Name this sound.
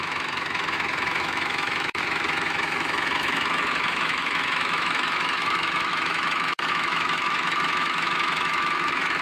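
tractor engine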